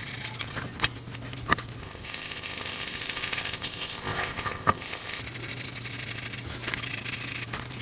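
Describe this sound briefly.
Small bristle brush scrubbing the metal body and chassis parts of a model ambulance in soapy water, a hissing scrub that comes in stretches with short pauses. There are a few sharp clicks along the way.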